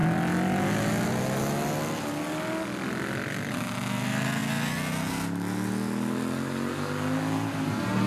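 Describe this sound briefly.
Classic racing motorcycles of over 350 cc, built up to 1970, passing one after another under hard acceleration. The engine pitch rises as they rev through the gears and swings down as each one goes by.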